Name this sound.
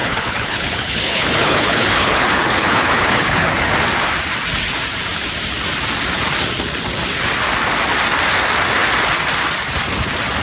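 car road noise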